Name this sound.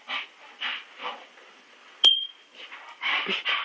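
dog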